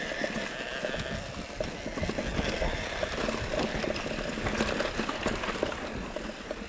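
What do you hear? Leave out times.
Mountain bike descending a rough trail: tyres crunching over loose stones and gravel, with a constant clatter of small knocks and rattles from the bike and a few heavier thumps over bumps.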